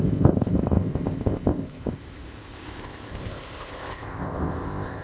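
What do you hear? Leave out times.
Passenger train passing at speed: a low rumble from the wheels on the track.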